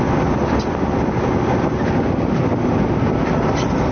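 Steady engine and road noise heard from inside the cab of a Mack CXU613 semi tractor running at highway speed with an empty lowboy trailer.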